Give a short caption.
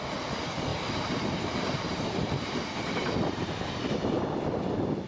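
Freight train of oil tank wagons passing at speed, the steel wheels rumbling and knocking over the track with a faint high ringing.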